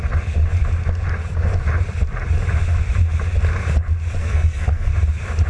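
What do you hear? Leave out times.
Heavy wind buffeting the microphone of an action camera on a windsurf mast, over a steady rush and splash of water as the board planes across choppy sea.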